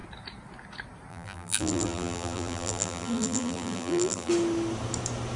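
A woman softly humming a tune under her breath while typing on a laptop keyboard, with scattered key clicks over a steady low electrical hum. This starts about one and a half seconds in; before it there are only a few faint light clicks.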